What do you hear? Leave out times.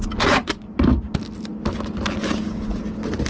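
Hands packing an item into a shipping package: cardboard and wrapping scraping and rustling, with scattered clicks and taps and several short, sharp rasps like tape being pulled.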